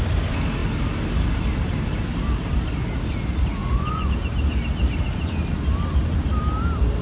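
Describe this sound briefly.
Evening swamp chorus.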